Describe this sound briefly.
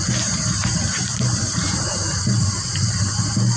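Steady high-pitched insect chorus, crickets or cicadas, under an irregular low rumble and a few faint clicks from the phone being moved along the bank.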